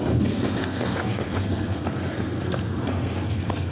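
Runners' footsteps on an asphalt road as they pass close by: irregular footfalls, a few a second, over a low steady hum.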